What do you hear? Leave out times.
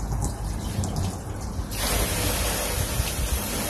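Garden hose rinsing a car's hood, water splashing and trickling off the paint.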